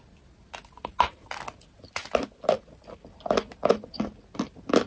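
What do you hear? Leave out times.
Close-miked crunching and chewing of dry white chalk, partly coated in a brown paste: bursts of sharp brittle cracks as pieces are bitten and ground between the teeth, broken by brief pauses.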